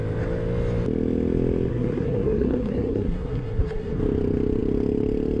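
Honda Ruckus 49 cc scooter engine running at steady throttle, its note easing off briefly a little past the middle and picking up again, over a low rumble of tyres on the dirt road.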